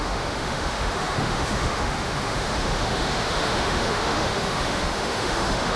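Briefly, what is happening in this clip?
Steady rushing noise of ocean surf, with wind rumbling and gusting on the microphone.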